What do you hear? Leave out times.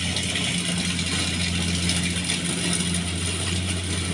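Kubota rice combine harvester working in the field: its diesel engine runs with a steady hum under the rattle of its harvesting machinery.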